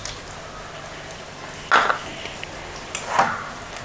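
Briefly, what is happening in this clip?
Spatula stirring and scraping through thick onion curry in a nonstick kadai, with irregular scrapes and taps against the pan.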